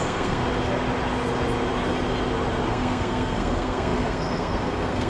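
A city bus running close by: a steady low hum over continuous street traffic noise.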